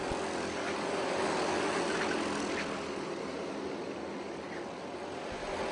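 Engines of a pack of racing karts passing on the circuit, swelling to a peak about one and a half seconds in and then easing off.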